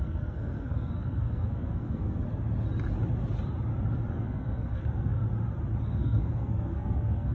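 Steady low rumble of distant road traffic, with a faint tone that slowly rises and falls.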